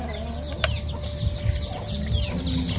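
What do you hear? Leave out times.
Farmyard chickens clucking, against a constant chorus of high, rapid chirping.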